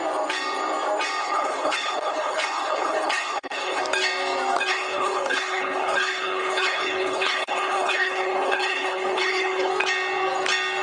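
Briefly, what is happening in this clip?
Brass temple bells rung fast and without a break during an evening aarti.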